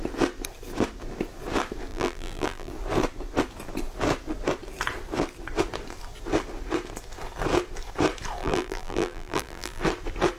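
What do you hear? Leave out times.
Shaved ice being bitten and chewed close to a clip-on microphone: dense, rapid crunching.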